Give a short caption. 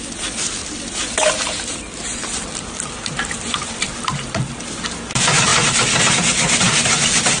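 Wire whisk beating raw eggs in a steel bowl. First it clinks now and then against the bowl.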